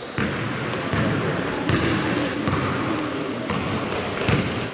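A basketball bouncing on a court floor during play, in irregular thuds, with high short squeaks from sneakers and players' voices around it.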